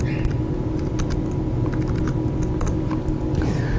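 A few faint, scattered clicks of a computer keyboard, with one louder click about three-quarters of the way through, over low room hum.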